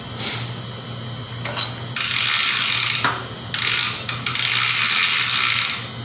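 Bicycle freewheel ratchet clicking fast as the cranks are turned backwards by hand. It comes in two long runs of about two seconds each, with a few short bursts before and after.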